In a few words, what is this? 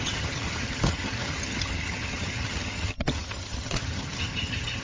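bang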